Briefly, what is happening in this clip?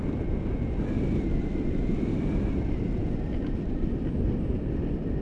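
Airflow buffeting the camera microphone in flight on a paraglider: a loud, steady low rumble of wind noise, with a faint wavering high whistle that comes and goes.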